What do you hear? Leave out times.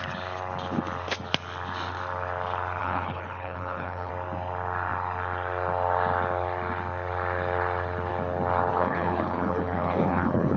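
Socata TB-10 Tobago's four-cylinder piston engine and propeller throttling up for the takeoff run.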